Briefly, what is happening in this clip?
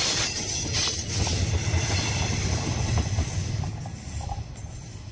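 KTMB passenger coaches rolling past at close range, their wheels rumbling on the rails with a few sharp clacks over rail joints.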